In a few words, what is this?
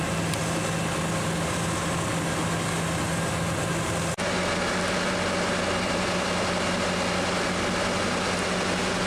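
boat engine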